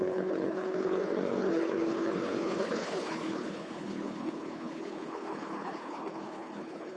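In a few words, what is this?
motorcycle engine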